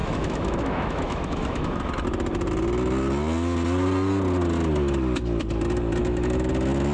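ATV engine running on a 3D-printed carbon fiber piston, ridden at wide-open throttle, its note rising and falling. A few sharp clicks sound near the middle. The piston is overheating and starting to melt.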